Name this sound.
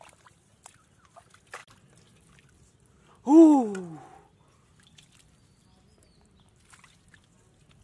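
water splashing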